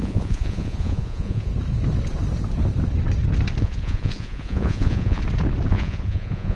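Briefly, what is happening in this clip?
Heavy wind buffeting on the microphone of a camera riding a mountain bike downhill.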